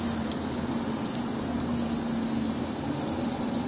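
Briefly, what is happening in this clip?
A steady, high-pitched chorus of insects chirring outdoors, with no break in it.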